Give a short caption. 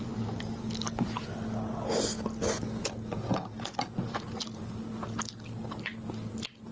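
Close-up eating sounds: chewing and biting on red-braised pork belly and rice, with wet mouth sounds and a wooden spoon and chopsticks clicking against a porcelain bowl. A steady low hum runs underneath.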